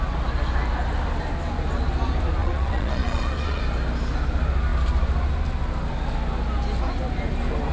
Ketagalan Boulevard - Protest
Protest against the government, A noncommissioned officer's death, Sony PCM D50 + Soundman OKM II